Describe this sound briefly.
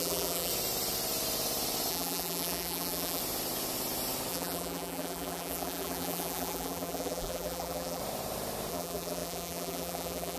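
A 150 W CO2 laser cutting machine running as it cuts a wooden sheet: a steady hiss of air with a mechanical hum of steady tones under it.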